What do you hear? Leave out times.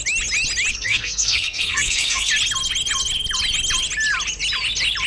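Bird-lure recording of many small songbirds chattering and chirping densely and without pause, mixed so it sounds like an agitated flock.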